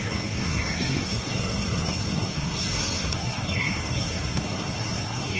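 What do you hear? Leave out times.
Forest ambience: a steady low rumble under a faint, steady high drone.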